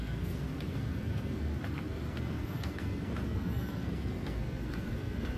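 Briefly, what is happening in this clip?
Steady rumble of city road traffic, cars and motorbikes running on the street, with a few faint clicks.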